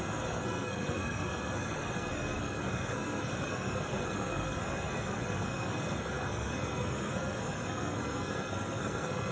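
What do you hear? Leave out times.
Running workshop machinery giving a steady whirring hiss with a faint high whine.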